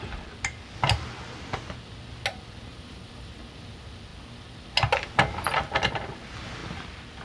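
Light clicks and taps from working an 8-inch impulse heat sealer: the sealing arm is lowered and pressed down, held quietly for a couple of seconds while it seals, then let up with a quick cluster of clicks about four and a half seconds in.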